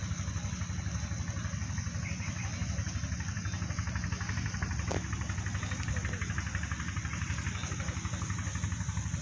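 An engine idling steadily, with a fast even pulse underneath and a constant high-pitched hiss above it.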